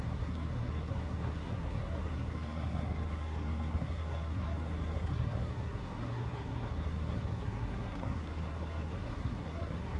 ferry over magellan strait, between trucks, wind SW 29km/h, ZOOM F1 / XYH-6 cap
The ferry between Punta Delegada and Bahia Azul is one of the connections to the Isla Grande de Tierra del Fuego over the Primera Angostura, the sound the Strait of Magellan. All goods traveling further south pass here, truck engines kept running all the time...
Provincia de Magallanes, Región de Magallanes y de la Antártica Chilena, Chile, 14 February